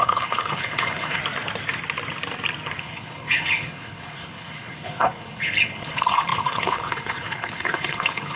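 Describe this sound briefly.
Thick mango milkshake poured from an aluminium pot into glasses, a soft pouring sound.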